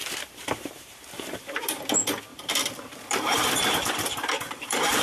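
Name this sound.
lawn mower engine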